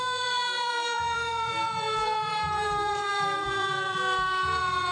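Fire engine siren sounding one long, steady tone that falls slowly in pitch.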